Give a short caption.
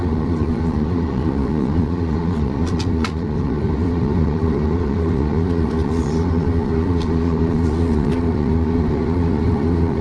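Cabin noise of a Boeing 737 MAX 8 with its CFM LEAP-1B engines running.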